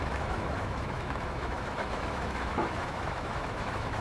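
Steady rain falling, an even hiss, with a single light knock about two and a half seconds in.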